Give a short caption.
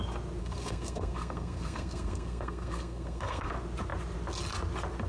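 Kitchen knife chopping onion on a plastic plate: irregular taps and knocks, spaced out, with small scraping and handling noises.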